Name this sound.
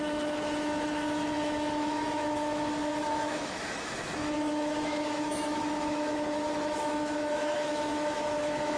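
train horn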